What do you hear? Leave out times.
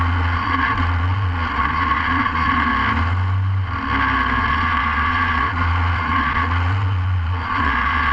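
Short course off-road kart's Briggs & Stratton racing engine running close to the camera inside the cage.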